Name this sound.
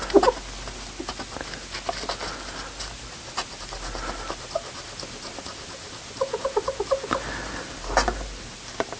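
glass wiping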